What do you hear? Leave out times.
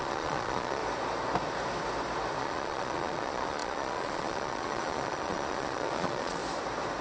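Steady road and engine noise inside a moving car's cabin, tyres running on a wet road, with a few small clicks scattered through it.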